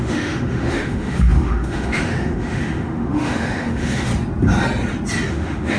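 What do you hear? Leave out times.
Person doing burpees barefoot on a tiled floor, breathing hard in repeated noisy breaths.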